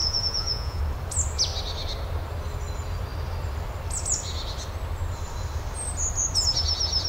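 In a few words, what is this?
bird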